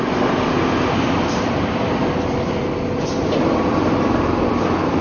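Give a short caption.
Richpeace CNC automatic template sewing machines running with a steady mechanical hum and whir, broken by a few sharp clicks and knocks, in the general din of a garment factory floor.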